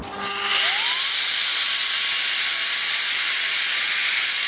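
Evolution F255SMS sliding mitre saw starting up, its motor pitch rising in the first second, then its 255 mm TCT multi-material blade cutting through a thick piece of timber with a loud, steady, high hiss. The sound stops abruptly near the end.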